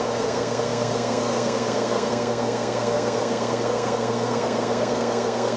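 Electric fan with a 14-inch blade running steadily at full speed: a loud, even rush of air over a steady low motor hum.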